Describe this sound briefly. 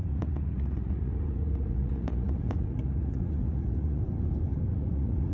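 Jet airliner rolling fast down the runway, heard inside the cabin as a loud, steady rumble of engines and wheels. The wing spoilers are raised, as in a landing rollout.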